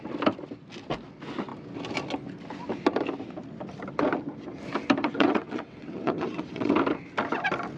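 Discarded toys being handled and sorted through: irregular clicks and knocks of hard objects against each other, over rustling.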